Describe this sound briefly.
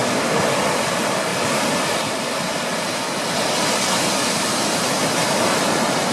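Surf breaking and washing up onto a sandy beach.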